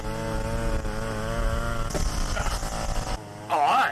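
Small petrol engine of landscaping power equipment running steadily, its pitch wavering slightly, loud throughout, then cutting off abruptly a little over three seconds in.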